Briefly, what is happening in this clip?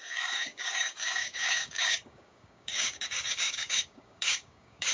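Hand abrader scraped quickly back and forth along the edge of a cherry quartz slab, grinding the sharp edges down. The high gritty strokes come in several runs with short pauses.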